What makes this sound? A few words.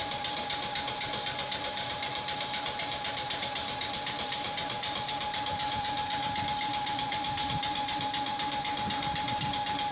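air compressor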